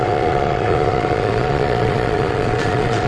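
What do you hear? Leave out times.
Presto Dehydro food dehydrator running, its fan giving a steady hum with a constant high tone over it.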